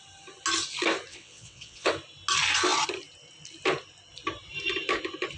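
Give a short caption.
Water poured from a steel vessel into an aluminium kadai of masala-coated chicken.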